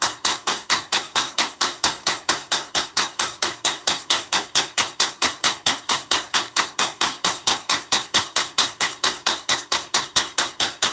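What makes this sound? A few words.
power hammer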